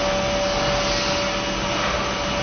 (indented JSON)
{
  "title": "lippstadt, locksmithery/metalworking",
  "description": "recorded june 23rd, 2008.\nproject: \"hasenbrot - a private sound diary\"",
  "latitude": "51.67",
  "longitude": "8.37",
  "altitude": "79",
  "timezone": "GMT+1"
}